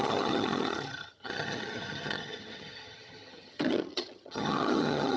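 A sleeping man snoring loudly: several long snores in a row, with a short, sharp snort about three and a half seconds in.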